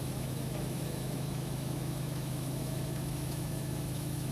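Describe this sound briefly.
Maxis automatic carpet washing machine running, its electric motors and brushes giving a steady mechanical hum.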